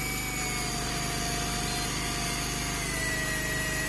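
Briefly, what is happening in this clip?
A boat's engine running steadily.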